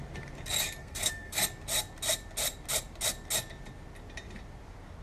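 Hand socket ratchet clicking as it is worked back and forth to loosen a windshield wiper arm nut, a quick run of about four clicks a second for about three seconds.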